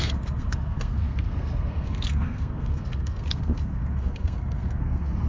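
Fingers pressing and rubbing a tire sticker's clear carrier film down onto the glued rubber sidewall, making scattered small clicks and crackles over a steady low rumble.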